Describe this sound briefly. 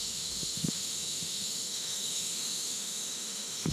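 Small bird breasts (thrush and dove) sizzling as they are laid on a hot oiled griddle.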